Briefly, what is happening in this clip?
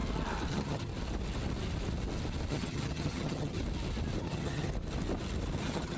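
Steady rush of wind over the microphone of a camera riding on a track bike at racing speed, mixed with the rolling hum of tyres on the velodrome's wooden boards.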